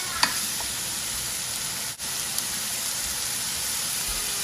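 Ground pork and sliced onions sizzling in a nonstick frying pan as they are stirred with a silicone spatula, a steady frying hiss with one sharp click about half a second in.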